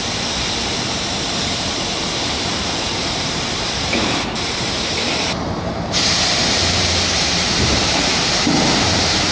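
Compressed-air paint spray gun hissing steadily as it sprays paint onto a panel. The hiss breaks off for about half a second around the middle, then comes back louder, with two soft knocks near the end.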